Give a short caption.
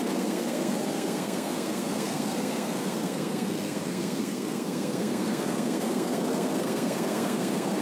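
Ocean surf breaking close to shore: a steady rush of whitewater that swells and eases slowly.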